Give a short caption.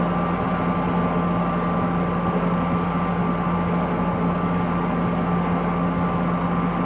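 Droning ambient live score: a low tone and a higher tone held steady under a dense, grainy, rumbling noise layer.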